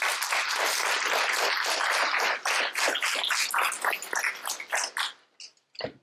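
Audience applauding: many hands clapping at once, thinning to a few last claps and stopping about five seconds in.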